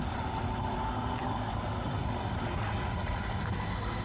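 Approaching truck's engine: a steady low rumble.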